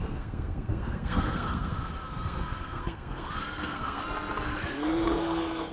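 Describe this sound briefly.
Wind rumbling on the microphone.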